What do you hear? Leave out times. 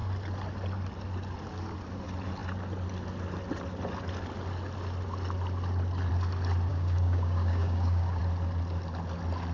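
A boat's motor humming steadily, with water lapping at the hull.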